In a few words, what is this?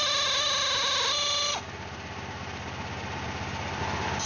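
impact wrench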